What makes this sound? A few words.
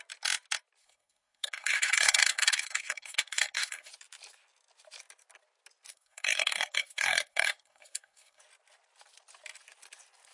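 hand tools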